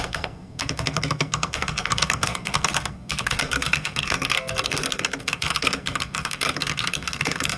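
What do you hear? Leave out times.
Typing on a Varmilo VA-87M tenkeyless keyboard with EC Sakura electro-capacitive switches: a fast, dense run of keystrokes broken by a few short pauses.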